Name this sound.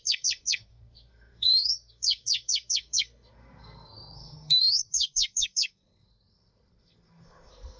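magpie-robin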